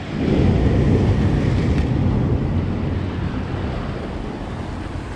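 Steady rushing of wind buffeting the microphone, mixed with sea surf washing against breakwater rocks. It swells about half a second in and then slowly eases.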